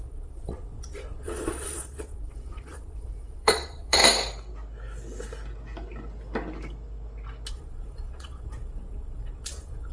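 Eating sounds at a table: chopsticks and tableware clicking against dishes, with two louder clinks about four seconds in, and quiet chewing. Near the end comes a bite into a raw green chili pepper.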